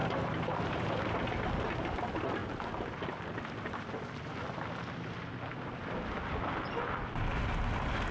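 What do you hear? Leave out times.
Steady rushing outdoor wind noise.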